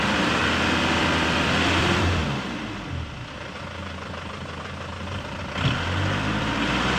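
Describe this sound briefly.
Isuzu Panther's 2.5-litre four-cylinder diesel engine running, first idling with the bonnet open.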